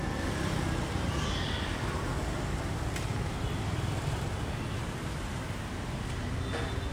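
Steady road traffic noise, a low even rumble of passing vehicles, with a single short click about two and a half seconds in.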